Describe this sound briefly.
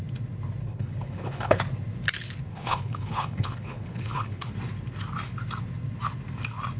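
Gloved hands squeezing and crumbling a block of powdery ice, giving irregular soft crunches and crackles, with a few sharper snaps. A steady low hum runs underneath.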